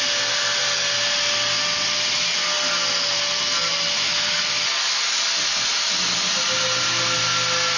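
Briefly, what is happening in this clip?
Hand-held power tool running steadily under load while cutting burnt fiberglass: a continuous high whine over a hissy rush, its pitch wavering slightly as it bites.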